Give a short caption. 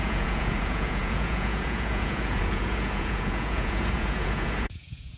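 Farm tractor engine running steadily, heard from inside the open cab, with a strong low rumble.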